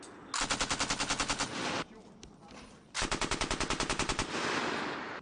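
M240B belt-fed 7.62 mm machine gun firing three short automatic bursts of roughly a dozen rounds each, about ten shots a second, with a short echo trailing each burst. The third burst starts just before the end.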